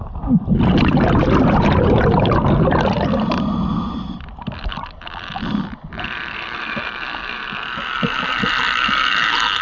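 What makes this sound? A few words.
scuba regulator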